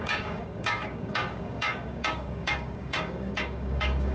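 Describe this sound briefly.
Two steel chopping blades striking a large flat iron griddle as goat organ meat is minced for taka-tak.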